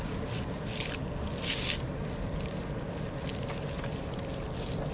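Steady road and engine noise inside a moving car's cabin, with two short hisses about one and nearly two seconds in.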